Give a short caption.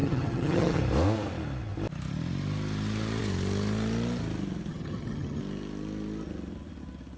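Twin-cylinder engine of a Kawasaki Ninja 300-replica motorcycle revved in repeated quick blips through an aftermarket silencer.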